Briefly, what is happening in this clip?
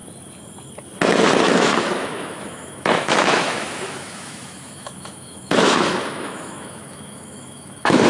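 Consumer firework cake (Hot Fireworks 'High Flyer') firing shot after shot.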